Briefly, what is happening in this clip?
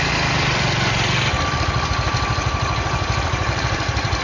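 Vehicle engine running faintly and steadily at low revs.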